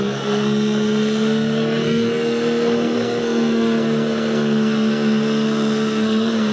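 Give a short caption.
Pro Stock Diesel Dodge pickup's turbocharged diesel engine at full throttle under heavy load, pulling the sled down the track.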